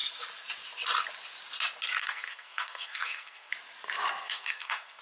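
Light plastic clicks and rubbing from the battery cover of a Mecool KD1 Bluetooth remote control being handled and slid back on over its AAA battery compartment. The clicks are quiet and come irregularly, with small clusters around the middle and near the end.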